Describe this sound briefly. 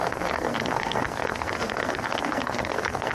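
Audience in the stands clapping: an uneven patter of many separate hand claps.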